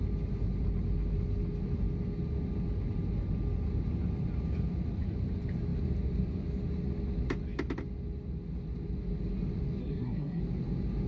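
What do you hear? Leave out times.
Cabin noise of an Airbus A320-200 rolling out on the runway just after touchdown: a loud, steady low rumble from the engines and the wheels on the runway.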